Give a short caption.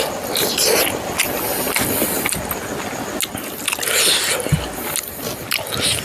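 Close-miked eating sounds: wet chewing and lip smacking of smoked pork and rice, with frequent sharp clicks from the mouth and fingers.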